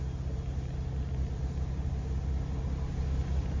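Car engine and road noise droning steadily inside the cabin while driving at an even pace, a low rumble with a steady low hum and no revving.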